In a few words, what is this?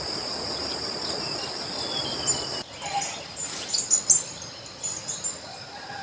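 insects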